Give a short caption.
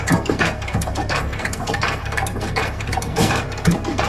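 12 hp Hercules single-cylinder stationary engine running steadily, a low hum under a fast, even clatter of clicks and knocks from its moving parts.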